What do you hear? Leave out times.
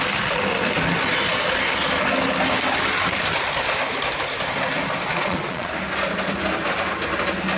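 Prewar Lionel O gauge electric train running on three-rail tinplate track: a steady clatter of wheels with the motor's whir.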